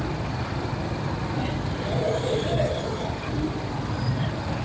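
Congested street traffic: engines of cars, motorbikes and auto-rickshaws running in a slow jam, a steady low rumble, with voices of people in the street.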